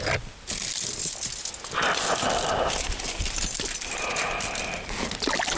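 Handling noises: small metal clicks and rattles, and a rustling burst about two seconds in that fades out over the next few seconds.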